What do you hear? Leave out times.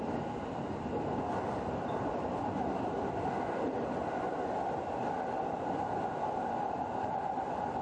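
209 series electric multiple unit running at a steady speed, heard from inside the leading car: a continuous rolling rumble of wheels on rail with a steady mid-pitched hum.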